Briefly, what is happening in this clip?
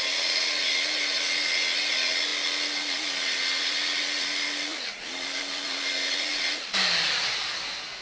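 Electric polishing machine running with its pad on freshly painted moped bodywork, cutting with first-stage compound.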